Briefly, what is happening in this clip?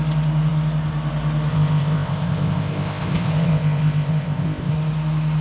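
Grasshopper 524V out-front zero-turn mower's engine running steadily under mowing load as the mower drives and turns.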